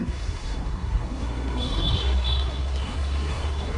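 A car engine running close by on the street, a low rumble throughout, with a faint engine tone that drops slightly in pitch over the first half.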